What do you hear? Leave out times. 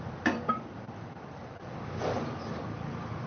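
Metal clinks and knocks from a truck's brake drum being worked loose by hand on its wheel studs, a handful of sharp taps with the first ringing briefly. The drum is stubborn to remove.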